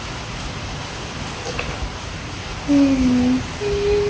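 Young girl humming two short notes near the end, the first dipping slightly and the second a little higher. Before that, faint handling of small plastic toy pieces with one small click.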